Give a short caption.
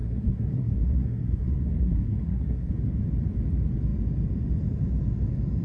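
Steady low rumble of a jet airliner's cabin noise heard from a window seat: engine and airflow noise.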